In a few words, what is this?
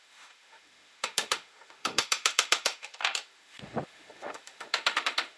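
power tool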